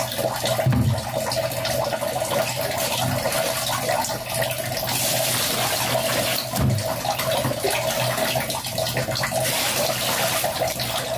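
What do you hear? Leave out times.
Wet clothes being scrubbed and kneaded by hand in a plastic basin of soapy water, with sloshing and splashing.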